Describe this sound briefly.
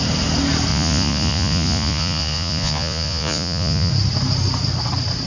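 Steady high-pitched insect drone running throughout, over a low hum and a few faint clicks.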